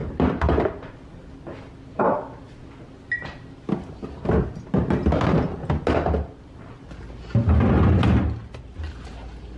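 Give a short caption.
Jars, bottles and food containers being handled and set down in a refrigerator's plastic door bins and drawers: irregular knocks and clunks, in clusters, some in quick succession.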